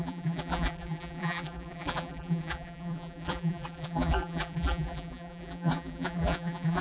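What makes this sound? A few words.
gas engine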